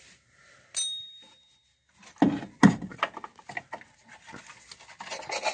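Metal-on-metal handling of a brake caliper being worked off its rotor. There is a sharp, ringing clink about a second in, then a run of knocks, clanks and scrapes near the end.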